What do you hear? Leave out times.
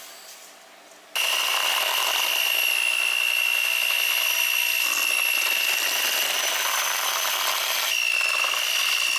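Electric hand mixer running at a steady high whine, its beaters creaming butter and sugar in a metal bowl.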